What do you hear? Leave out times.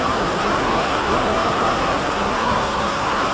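Steady, loud rushing of air over the onboard microphone of a BTE Delta Vortex RC flying wing in a gliding dive, with a faint steady whine underneath; the motor's hum is not heard.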